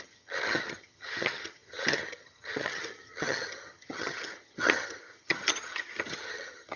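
The person filming walks along a path, making soft rhythmic sounds close to the phone's microphone, about three every two seconds.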